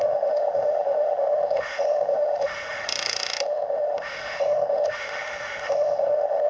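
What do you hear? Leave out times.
Electric motors of a HUINA radio-controlled toy excavator whining as the boom and bucket are worked. A steady mid-pitched whine is interrupted several times by a higher, buzzier motor sound as different functions switch on and off.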